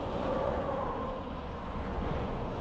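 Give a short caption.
Steady heavy motor-vehicle noise, an engine running along with road traffic.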